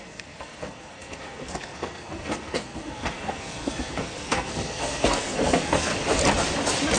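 Narrow-gauge passenger coaches, ex-Hungarian MÁV stock, rolling past with a low rumble and irregular clickety-clack of wheels over the rail joints. It grows louder and the clicks come thicker as the train draws past.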